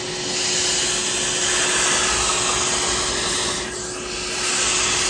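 Wet-and-dry upholstery vacuum cleaner running, with a steady motor whine and the hiss of its spray-extraction nozzle working a car's fabric headliner. The suction hiss swells about half a second in, dips briefly around four seconds, then rises again as the nozzle moves over the cloth.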